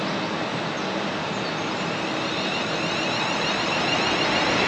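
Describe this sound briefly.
Train passing through a station at speed.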